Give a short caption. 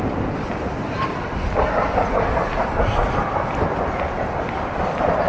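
Fireworks booming in the distance.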